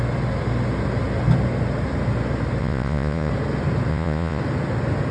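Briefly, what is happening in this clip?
Hitachi ZX135US excavator's four-cylinder diesel engine running steadily while the boom and bucket are worked, with a few short clunks.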